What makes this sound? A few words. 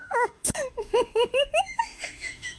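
laughter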